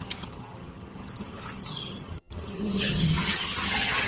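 Wet squishing and sharp clicks as hands rub turmeric into raw carp pieces in a pot. After a short break, a steady hiss rises and holds for about a second and a half near the end.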